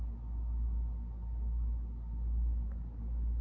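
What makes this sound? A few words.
rumble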